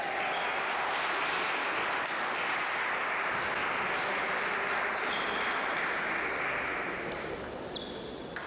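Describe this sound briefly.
Table tennis rallies: the plastic ball clicking off the rackets and the table again and again, over voices and crowd noise echoing in a large sports hall.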